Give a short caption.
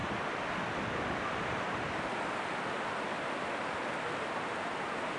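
Whitewater of a river rapid rushing steadily, an even, unbroken noise.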